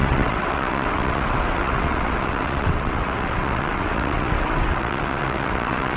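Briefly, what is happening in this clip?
Wind buffeting the microphone, a steady rushing noise with heavy low rumble.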